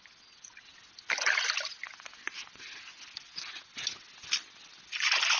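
Water splashing and sloshing in shallow, grassy marsh water in short bursts, about a second in and again near the end, with two sharp clicks between.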